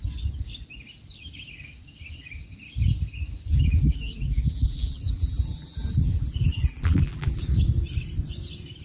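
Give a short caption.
Small birds chirping and twittering in a rice-field setting.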